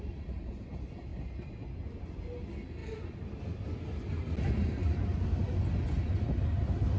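Freight train's covered hopper cars rolling past, their steel wheels on the rails making a steady low rumble and clatter that grows louder about halfway through.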